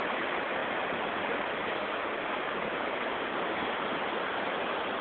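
Muddy floodwater rushing down a swollen river in spate, a steady, even rush of water.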